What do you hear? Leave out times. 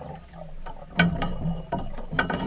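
Metal scaffold tubing clicking and knocking underwater as a scuba diver handles aluminium cross-bracing pipes.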